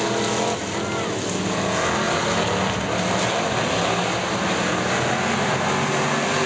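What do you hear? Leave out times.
A pack of Renegade-class dirt-track race cars running laps together, their engines loud and continuous.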